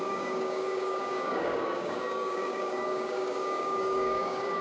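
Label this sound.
vacuum cleaner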